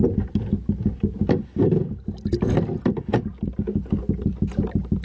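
Wind buffeting the microphone for about half a second, then a sudden change to the muffled sound of water heard from underwater: sloshing with many irregular small knocks and clicks as a spotted bass moves in a boat's live well.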